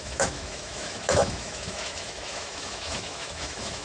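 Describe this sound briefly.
Steel spatula scraping and clanking against a steel wok in irregular strokes, while pork pieces sizzle in the sauce.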